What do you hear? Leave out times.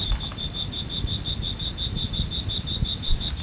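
A steady, high chirring of insects, like crickets, over a low rushing noise.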